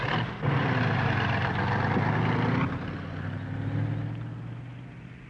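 Truck engine starting up and revving hard for about two seconds, then easing off and fading as the truck pulls away.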